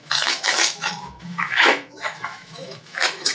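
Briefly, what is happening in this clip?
Bubble wrap and plastic bags being handled and pulled open by hand, crinkling and rustling in irregular bursts, with a few sharp clicks in between.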